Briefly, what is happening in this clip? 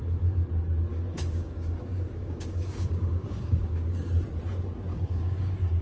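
Steady low rumble of a train.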